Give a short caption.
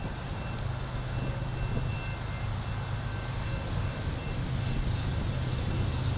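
Diesel locomotives of an approaching freight train, heard at a distance as a low steady rumble that slowly grows louder. A few thin, steady high tones from insects trill over it.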